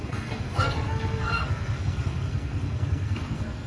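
Stainless-steel dish and pot knocking together, with brief metallic rings about a second in and again shortly after, over a steady low rumble.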